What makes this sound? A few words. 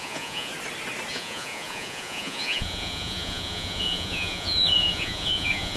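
birds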